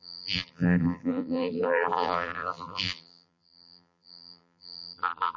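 A run of about five short, faint, high-pitched chirps, evenly spaced over a second and a half, follows a stretch of film dialogue. A buzzy tone with a fast pulse starts near the end.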